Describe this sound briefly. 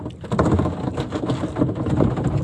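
Wind buffeting the microphone and water slapping against the hull of a small bamboo-outrigger canoe at sea.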